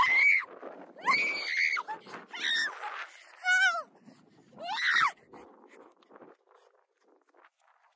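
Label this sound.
child scream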